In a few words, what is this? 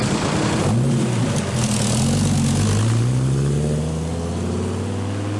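car engine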